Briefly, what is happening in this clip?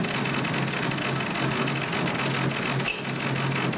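Diesel engine of a heavy-haulage lorry running steadily as it moves a low-loader trailer.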